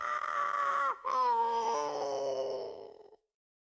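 A person's drawn-out wailing scream in two long cries, each sliding slowly down in pitch. The second cry fades out a little over three seconds in.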